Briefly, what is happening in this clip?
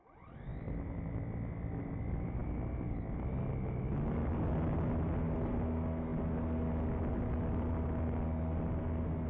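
Motor and propeller of a Super Cub RC model airplane, heard close up from a camera on board.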